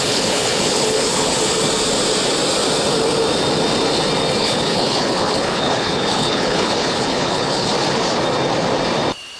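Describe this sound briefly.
Fighter jet engines taxiing, a steady loud jet noise with a high whine.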